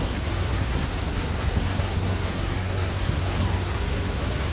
Sound effects > Human sounds and actions
My using my vibrator on my tight wet pussy
moan, orgasm, pussy, sex